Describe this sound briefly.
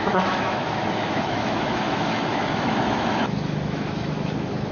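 Outdoor street background of steady traffic noise.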